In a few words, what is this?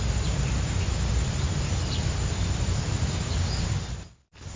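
insects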